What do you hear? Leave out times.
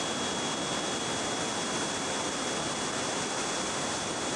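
Loud steady rush of airflow over the onboard camera's microphone of a Bixler foam RC plane in flight.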